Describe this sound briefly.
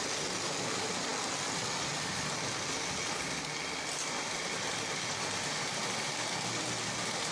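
Model trains running on the layout's track: the steady whir of their small electric motors and wheels on the rails.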